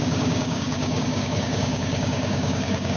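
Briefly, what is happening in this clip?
Harley-Davidson FXS Blackline's air-cooled V-twin engine idling steadily.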